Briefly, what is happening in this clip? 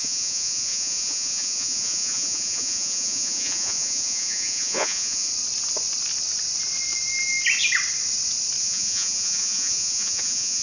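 A steady, high-pitched drone of insects.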